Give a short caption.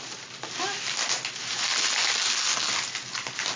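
Plastic bubble wrap crinkling and crackling in repeated bursts as it is pulled and bunched by hand.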